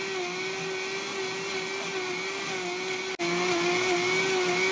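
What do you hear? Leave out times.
Countertop blender motor running steadily at high speed, grinding dehydrated chicken into powder.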